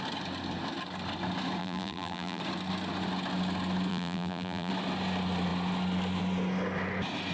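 Kubota combine harvester running while cutting ripe rice, its diesel engine and machinery giving a loud, steady hum with a strong low drone. The sound changes abruptly near the end, the drone dropping out and a brighter hiss taking over.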